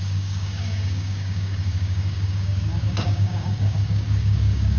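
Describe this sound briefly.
Squid sizzling in hot oil in a stainless steel pan, stirred with a metal slotted turner that clicks and scrapes against the pan now and then.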